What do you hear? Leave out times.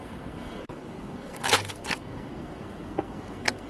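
Raw pig intestines handled and dropped into a metal cooking pot: a handful of short, sharp wet slaps and squelches.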